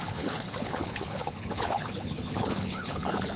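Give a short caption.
Shallow muddy water splashing and sloshing in irregular bursts as a drag net is hauled through it and fish trapped in the net thrash at the surface.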